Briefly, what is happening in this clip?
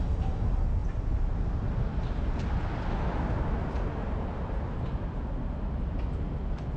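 Wind rushing over the camera microphone of a moving bicycle, mixed with steady city traffic noise.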